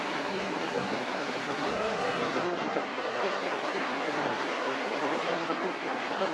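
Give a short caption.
Heavy storm surf from a nor'easter, breaking and washing up the shore in a steady, continuous rush, with wind buffeting the microphone.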